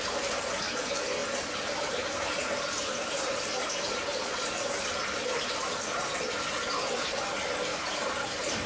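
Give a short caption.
Steady trickle and splash of running water in an aquarium tank, unbroken throughout.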